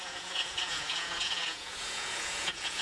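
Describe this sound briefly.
Toro 60-volt battery-powered edger attachment running steadily, its electric motor whining as the spinning blade cuts and scrapes through grass and dirt along the edges of patio pavers.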